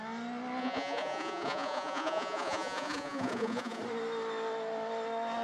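Osella FA30 single-seater sports-prototype race car accelerating hard at full throttle, its engine note climbing and dropping sharply twice, about one and a half and three seconds in, as it shifts up, then holding a steady high note.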